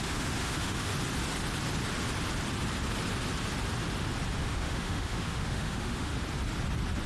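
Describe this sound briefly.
River water pouring over a run-of-river dam's concrete weir and churning below: a steady rush of white water with a deep rumble underneath.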